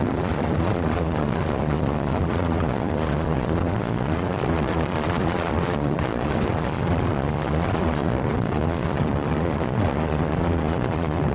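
Heavy wind buffeting a microphone held outside a moving passenger train's coach, over the steady rumble of the train running on the track.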